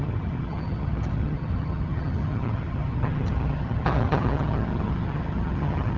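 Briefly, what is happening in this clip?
Street traffic noise: a vehicle engine running low and steady.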